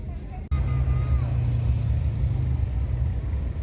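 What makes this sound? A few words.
freight train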